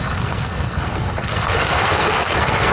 Southampton, NY, USA - Shoreline of the Bay
Recording of the beach shore at Elizabeth Morton Park.